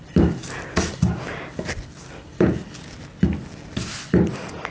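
Wooden rolling pin rolling out shortcrust pastry on parchment paper over a countertop, with a soft knock at each stroke, about six in all, roughly one a second.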